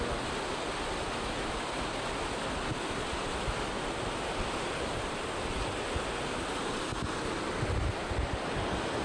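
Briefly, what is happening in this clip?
River rapids rushing below a suspension bridge, with wind buffeting the microphone in the first part.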